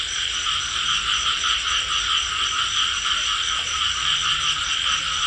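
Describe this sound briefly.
Dense night chorus of many calling frogs, steady and continuous.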